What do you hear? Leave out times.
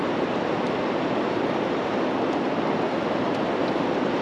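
Steady, even rush of moving river water with no breaks.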